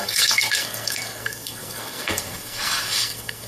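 Wet potato slices being lifted out of a pot of water, with water dripping off them and small scattered ticks and splashes as the slices are handled.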